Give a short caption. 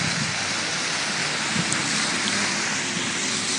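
Steady hiss of police vehicles passing slowly in a procession, tyre and road noise, with a few short low bumps.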